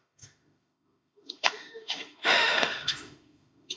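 Clear plastic water bottle picked up and drunk from. About one and a half seconds in there is a sharp click, then about a second of rustling plastic crinkle, and one more click near the end.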